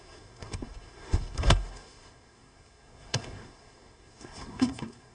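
Knocks and thuds from the wooden door of a log dugout shelter being pulled open and handled, coming in a few short clusters, the loudest just under two seconds in.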